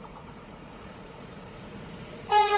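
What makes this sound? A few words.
train horn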